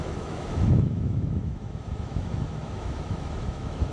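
Wind rushing over the microphone of a camera on a moving motorbike, with the bike running underneath; a louder gust about a second in.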